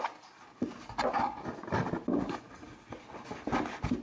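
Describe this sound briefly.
Cardboard boxes being handled on a table: irregular knocks, scrapes and rustles of the cardboard.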